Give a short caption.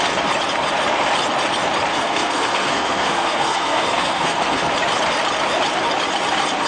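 Heavy percussion drill boring into a brick wall: a loud, steady, unbroken rattle of rapid hammering and grinding of brick.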